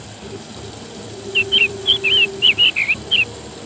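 A quick run of about nine short, high whistled chirps, each gliding up and down in pitch, with a faint steady hum beneath the first part.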